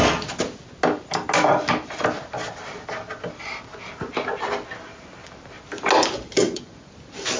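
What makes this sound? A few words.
band saw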